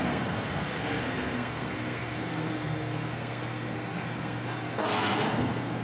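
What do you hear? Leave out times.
Drawbridge's bascule span lifting: a steady low hum from the lifting machinery over a rushing background.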